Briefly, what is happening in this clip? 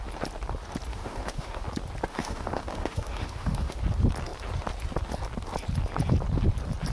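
A horse's hooves clip-clopping along a dirt trail in an uneven run of steps, over a low rumble of wind on the microphone.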